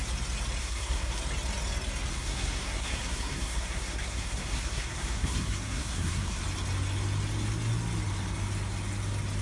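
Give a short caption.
1962 Ford F-350 work truck's engine running as the truck pulls away and drives off, the revs rising and falling several times.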